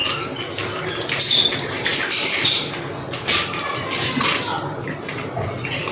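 A spoon scraping and clicking against a small steel mesh strainer, pressing blended watermelon pulp through it to sieve out the seeds. A few short high squeaks come through among the scrapes.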